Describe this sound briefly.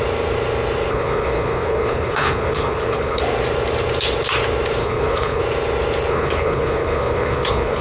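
Knife and raw chicken being worked on a plastic cutting board during deboning: a few sharp clicks and knocks.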